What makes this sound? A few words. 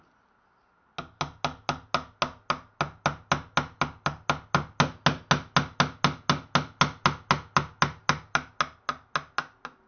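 chisel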